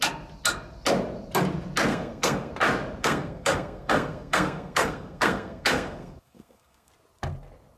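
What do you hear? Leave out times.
Hammer driving a nail into a wooden door frame.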